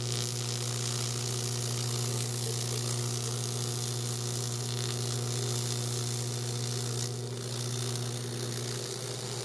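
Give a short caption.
AC TIG welding arc on aluminum, buzzing steadily with a low mains hum and a high hiss as the bead is run.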